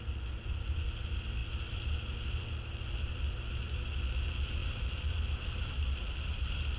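Riding noise from a Honda CBF600SA motorcycle cruising at steady speed: wind buffeting on the helmet-mounted camera's microphone, with the bike's inline-four engine running evenly underneath. The rumble flutters continuously with no change in engine speed.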